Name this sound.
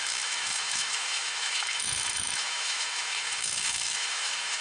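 metal handling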